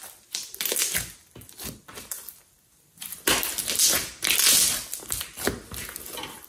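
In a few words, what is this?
slime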